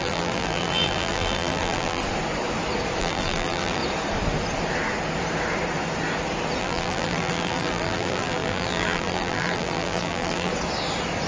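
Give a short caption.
Steady outdoor city background noise, an even hiss of distant sound.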